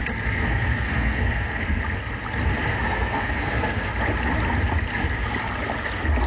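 Gusty wind buffeting the microphone with a steady low rumble, over water rushing and splashing around a kayak as it is paddled through choppy waves.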